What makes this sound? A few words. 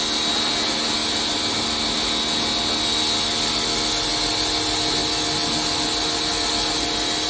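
pressure washer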